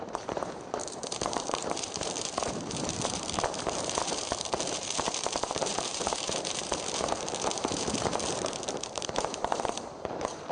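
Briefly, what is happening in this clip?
Fireworks and firecrackers going off in a dense, continuous crackle of many bangs.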